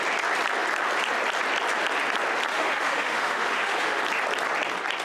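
Audience applauding at the end of a talk, a steady clapping that starts right away and tapers off near the end.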